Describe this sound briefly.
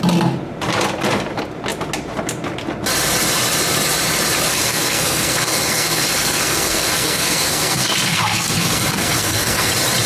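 Irregular crinkling and clicks from a plastic bag of raw shrimp being handled.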